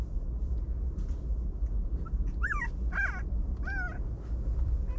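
Puppies whimpering: three short high-pitched whines about two and a half to four seconds in, over a steady low rumble.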